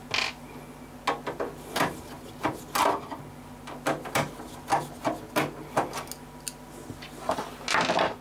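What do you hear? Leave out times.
A screwdriver turning out the side-panel screws at the back of a Pentium III PC tower case: a run of small, irregular clicks and scrapes of metal.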